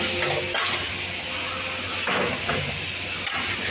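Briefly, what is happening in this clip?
Automatic cup filling and sealing machine running.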